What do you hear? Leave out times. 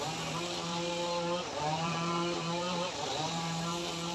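Homemade engine-driven circular sawmill ripping a teak log.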